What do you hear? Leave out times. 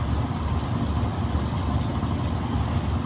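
Engine of a small wooden cantrang fishing boat running steadily as it approaches, a low continuous rumble with a fast even beat.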